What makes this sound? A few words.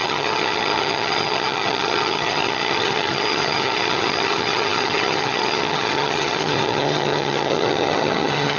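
vacuum cleaner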